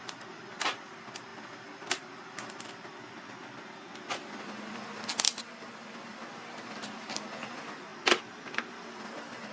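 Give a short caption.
Crab shell being cracked and handled.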